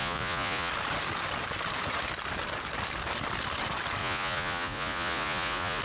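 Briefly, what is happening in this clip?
Steady, loud rush of wind noise over the microphone of a motorcycle cruising at highway speed, with the bike's road noise running beneath it.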